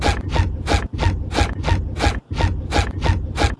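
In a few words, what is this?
clicking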